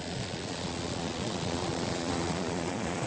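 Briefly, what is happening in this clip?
Surf breaking on a beach.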